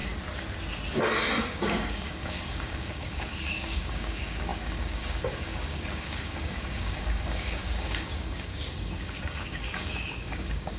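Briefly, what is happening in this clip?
Water boiling in an aluminium wok with bok choy in it, a steady low bubbling hiss.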